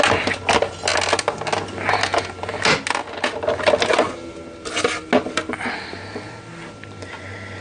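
Sizzix Big Kick manual die-cutting machine being hand-cranked to run the platform and embossing folder through its rollers: a quick run of mechanical clicks and knocks with one louder knock, then a few scattered clicks as the plates are taken out.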